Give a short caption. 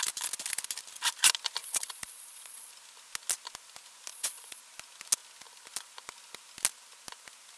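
Sharp clicks and taps of plastic model kit work: hobby nippers snipping small plastic parts and plastic pieces clicking against a plastic parts tray and wooden desk. The clicks are scattered.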